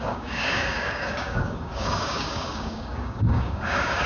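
A woman breathing audibly in time with seated exercise, about three slow breaths in and out, paced with the effort of the movement. A single low thump comes about two-thirds of the way through.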